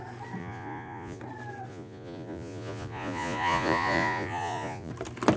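A bird's long, pitched call in the background, loudest from about three seconds in, over the rustle of a cardboard box being handled; a sharp knock near the end.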